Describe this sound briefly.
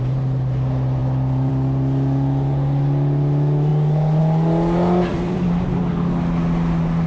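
Mitsubishi Lancer Evolution IX's turbocharged 2.0-litre four-cylinder engine heard from inside the cabin as the car accelerates.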